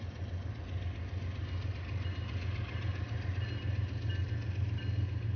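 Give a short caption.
Rebuilt Canadian Pacific diesel locomotive leading a freight train, its engine a steady low rumble that grows louder as it approaches.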